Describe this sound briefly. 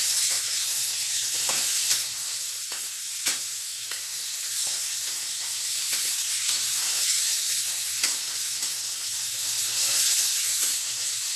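Cauliflower sautéing in a metal kadai over a gas flame: a steady sizzle, with a metal spatula scraping through the florets and a few sharp taps against the pan as they are stirred.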